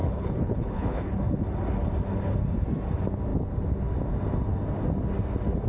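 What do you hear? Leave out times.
White Pass & Yukon Route narrow-gauge passenger train running along the track: a steady low rumble of the cars' wheels on the rails, heard from an open car platform.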